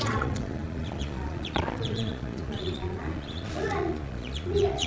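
Ducklings peeping: many short, high, downward-sliding peeps, some overlapping, over a steady low hum.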